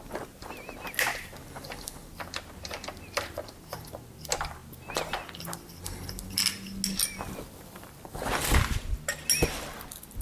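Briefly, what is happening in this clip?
Scattered clicks and metallic clinks as a bicycle chain is worked by hand: a chain tool pressing a link pin out, and the loose chain links knocking together.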